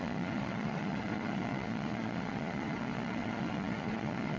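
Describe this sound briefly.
Truck-mounted Hiab knuckle-boom crane at work.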